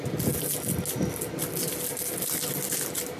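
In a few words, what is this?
wrapper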